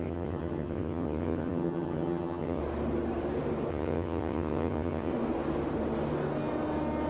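Steady low mechanical hum and rumble, as of a nearby vehicle or machine running. Faint high tones come in near the end.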